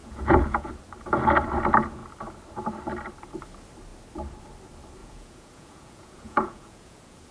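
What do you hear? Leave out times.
Knocking and rattling of gear being handled against a plastic sit-on-top kayak.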